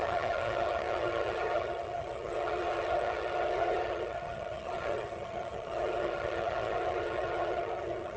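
Steam locomotive's chime whistle sounding a chord of several tones in long, drawn-out blasts, with brief dips between them, as the train approaches the level crossing.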